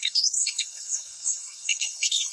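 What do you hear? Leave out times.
Brown-chested jungle flycatcher (sikatan rimba dada coklat) singing: bursts of varied short chirps, clear whistled notes and fast trills, with short pauses between phrases.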